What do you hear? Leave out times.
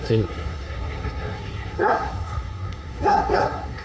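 A dog barking: a few short barks, some in quick pairs, over steady low outdoor background noise.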